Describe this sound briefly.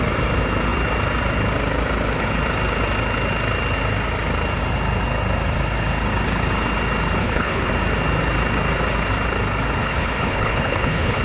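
Air ambulance helicopter running on its helipad before lift-off: rotor and engine noise at a steady pitch, with a thin high whine held over it.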